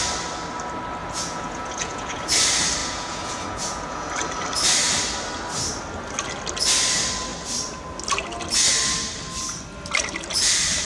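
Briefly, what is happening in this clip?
Vertical packing machine for oil pouches cycling.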